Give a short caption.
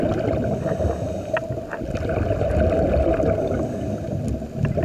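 Scuba diver breathing through a regulator, recorded underwater.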